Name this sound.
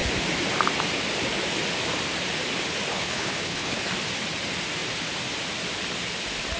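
waterfall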